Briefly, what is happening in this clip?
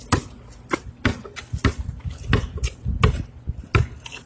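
Rubber basketball bouncing on a concrete street as a boy dribbles.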